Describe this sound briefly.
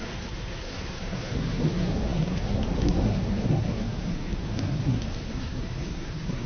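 Steady rain falling, with fine drop ticks over a continuous hiss.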